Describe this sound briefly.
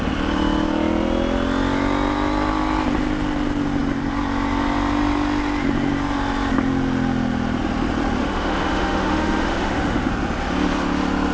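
A sport motorcycle's engine ridden through traffic, its note climbing and falling several times as the throttle is opened and closed and gears are changed, over a steady rush of wind on the microphone.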